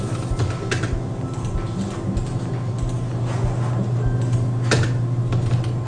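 Computer keyboard and mouse clicks: a few scattered sharp clicks over a steady low hum.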